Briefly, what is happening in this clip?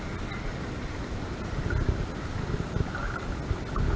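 Low, uneven rumble of wind buffeting the microphone, with faint scattered ticks from a spinning reel being handled and wound.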